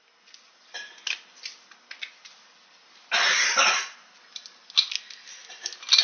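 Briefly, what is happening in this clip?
Glassware, a plastic bottle and other kitchen items being handled on a countertop: a quick run of clinks, knocks and clatters.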